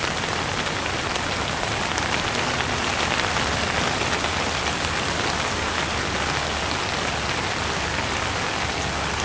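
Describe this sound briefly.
Light rain falling steadily.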